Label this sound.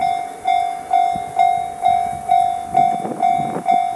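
crossing bell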